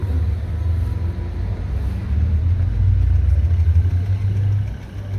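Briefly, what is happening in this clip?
Street traffic: the low rumble of cars driving by.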